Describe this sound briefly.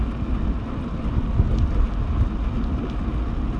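Wind buffeting the microphone of a bicycle-mounted camera, over the steady hum of the tyres rolling on asphalt.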